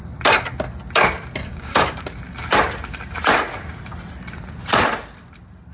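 Hard blows striking a Samsung TV, about eight sharp cracking impacts roughly every three quarters of a second, with a longer pause before the last two.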